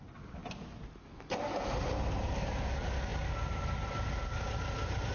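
1981 MGB GT's 1.8-litre B-series four-cylinder engine starting about one and a half seconds in, then running steadily with a thin steady whine over the rumble. It is running on freshly fitted contact-breaker points and condenser, with the dwell reading within specification.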